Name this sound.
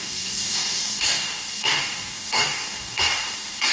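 hammer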